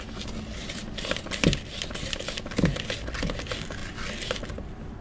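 Irregular scraping and clicking of hand-mixer beaters being stirred by hand through powdered sugar and creamed butter in a plastic bowl, mixing the sugar in before the beating starts.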